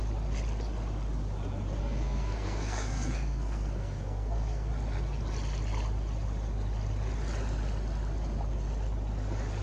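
Boat engine running with a steady low hum, mixed with wind on the microphone and the wash of choppy water.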